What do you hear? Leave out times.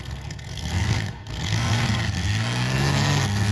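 Demolition derby cars' engines revving hard, the pitch rising and falling again and again as the cars drive and push into each other.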